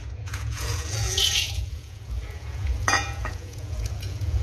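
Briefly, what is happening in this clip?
Pieces of edible gum (dink) sizzling as they fry and puff up in hot ghee in an iron kadhai, while a steel spoon stirs them, scraping and clinking against the pan many times.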